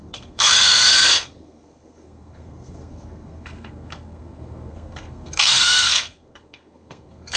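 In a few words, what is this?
cordless drill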